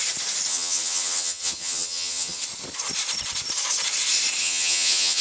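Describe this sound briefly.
Compressed-air blow gun hissing steadily as it blows water off a boat's power trim pump, with an uneven crackle in the hiss.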